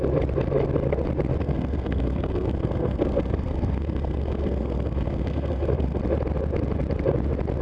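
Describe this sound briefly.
Steady low rumble of wind buffeting a bike-mounted camera's microphone, mixed with tyre and road noise, while riding in a pack of road-race cyclists.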